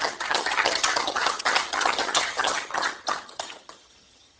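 Audience applauding, a dense patter of hand claps that dies away about four seconds in.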